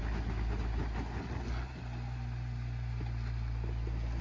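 Jeep engine running at low, steady revs while crawling over rocks, with a few small clicks and knocks. The engine note shifts slightly about two seconds in.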